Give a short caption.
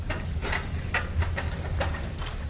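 Handling noise: irregular clicks and knocks over a steady low hum.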